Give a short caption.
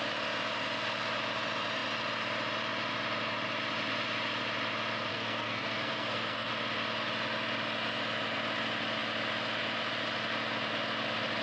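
1969 John Deere WA-14 four-wheel-drive tractor's diesel engine running steadily under load, pulling a 12-bottom plow. It grows slowly louder as the tractor comes closer.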